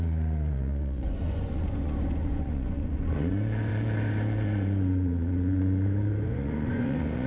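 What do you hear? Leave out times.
Snowmobile engine running under way, its pitch falling as it slows and climbing again as it speeds up, several times over.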